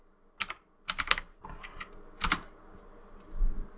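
Computer keyboard keys tapped a handful of times as a search word is finished and entered, followed near the end by a dull low thump.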